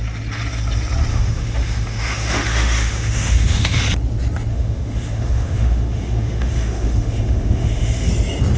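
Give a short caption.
Wind buffeting the microphone as a steady low rumble.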